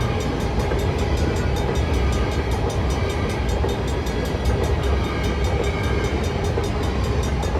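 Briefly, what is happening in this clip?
Freight train of covered potash hopper cars rolling past, a steady rumble of steel wheels on the rails with faint steady ringing tones over it.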